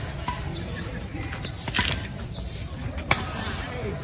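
Badminton rally: rackets striking a shuttlecock, three sharp hits roughly a second apart, the middle one the loudest.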